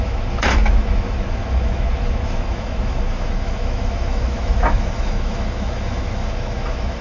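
Loglift timber crane being worked from its cab: a steady low hydraulic and engine rumble as the boom swings and extends, with a sharp click about a second in and a fainter one near the middle.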